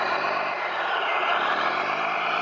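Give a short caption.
Radio-controlled Caterpillar D9 bulldozer model running with a steady engine-like drone.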